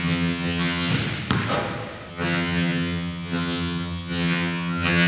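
A basketball being dribbled on a hardwood gym floor, with bounces at uneven spacing that echo around the hall. A few short high squeaks from sneakers on the floor come in between.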